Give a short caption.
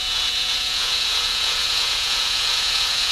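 Cordless drill-driver turning a screw in the chassis of an RC crawler.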